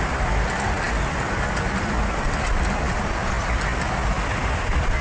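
Outdoor ambience of a steady, high-pitched insect trill, with a faint low rumble beneath it.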